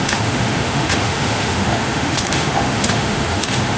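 About six short, sharp clicks or snaps at uneven intervals, two close together in the middle, over a steady background hiss.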